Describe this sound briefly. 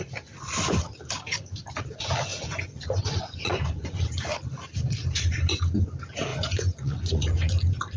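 Close-miked eating: chewing and mouth noises from noodles and fried snacks, with a steady run of small clicks and crackles and forks clinking now and then against glass bowls.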